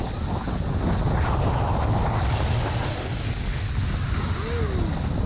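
Wind buffeting a pole-mounted camera's microphone as a snowboard slides downhill over snow: a steady rushing noise with a heavy low rumble and a hiss from the board on the snow.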